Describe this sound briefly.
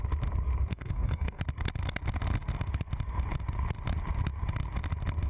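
Constant rumble and clatter of a mountain bike rolling fast over rough dirt singletrack, picked up through a handlebar-mounted camera, with a steady deep rumble and many small knocks and rattles throughout.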